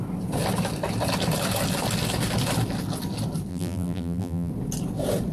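Close-miked mouth chewing of a bite of Hong Kong egg waffle, a dense crackly run of small clicks in the first three seconds, then two short clicks about five seconds in.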